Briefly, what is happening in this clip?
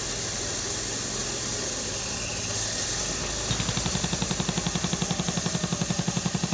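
Cat H75E hydraulic breaker hammer on a Cat 432E backhoe loader pounding concrete in a rapid, steady rattle of blows, with the backhoe's diesel engine running underneath.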